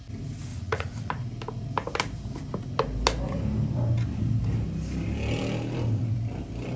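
Metal spoon clinking against a steel mixing bowl, about eight sharp clinks, then scraping and stirring through grated potato. A low rumble runs underneath.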